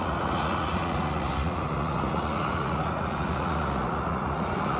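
Steady rush of muddy floodwater running in a shallow sheet across open ground, mixed with a low wind rumble on the microphone.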